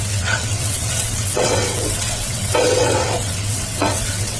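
Spatula stirring flattened rice (poha) with spices in a non-stick frying pan over a soft, steady frying sizzle. Four sharper strokes of the spatula against the pan come about a second apart.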